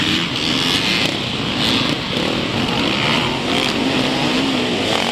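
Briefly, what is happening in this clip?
A pack of enduro motorcycles under hard acceleration in a mass race start, several engines revving at once, their notes repeatedly rising and dropping as the riders open the throttle and shift gears.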